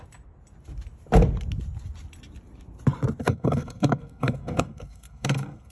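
A heavy thump about one and a half seconds in, then a quick run of plastic clicks and knocks as a blue mains hook-up plug is worked into the electric hook-up inlet on a motorhome's side.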